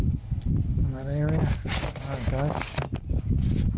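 A man's voice: two short, unclear utterances without clear words, over a steady low rumble, with one sharp click about three seconds in.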